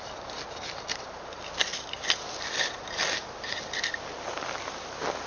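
Dry soil, pine litter and grass being scraped and raked back into a small dug hole by hand and with a Deuce of Spades trowel, giving a run of crackles, scrapes and small clicks. Near the end a hiking boot steps down onto the filled hole.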